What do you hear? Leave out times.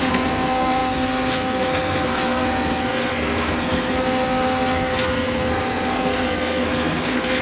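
TM4500 vacuum membrane press machine running: a steady whir with a constant pitched hum, and a few faint clicks.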